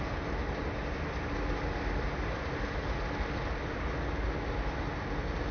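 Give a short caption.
Steady industrial machinery noise in a cement plant.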